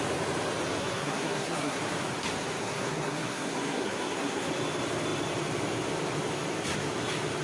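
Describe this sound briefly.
Multi-head embroidery machine running, a steady dense mechanical drone with a few sharp clicks scattered through it.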